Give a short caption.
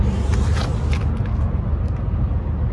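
Steady low rumble of background noise, with a few faint knocks.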